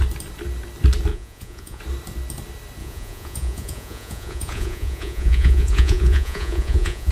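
Computer keyboard and mouse clicking: scattered, irregular clicks, denser about four and a half to six seconds in, as login details are typed into a web form.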